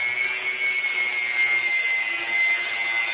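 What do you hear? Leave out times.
Handheld electric grinder running continuously with a steady high whine as it grinds paint and rust off a steel oil tank.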